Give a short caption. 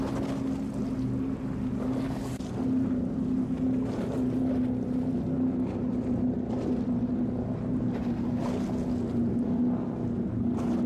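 Powerboat engines running at speed: a steady, loud drone whose pitch sinks slowly.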